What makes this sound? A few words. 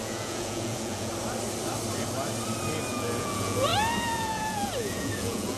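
human voice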